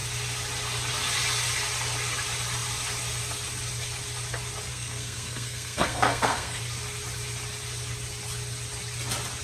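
Whole red snapper frying in a skillet of hot oil: a steady sizzle. A few brief clatters about five and a half seconds in.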